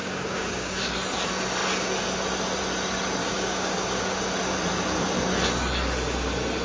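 Hot-air rework station blowing steadily with a low hum while it reflows the solder on a surface-mount capacitor. A few faint clicks come about a half, one and a half and five and a half seconds in.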